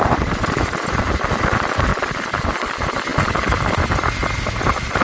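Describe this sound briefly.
Motorcycle engines running at riding speed, with wind buffeting the microphone in uneven gusts.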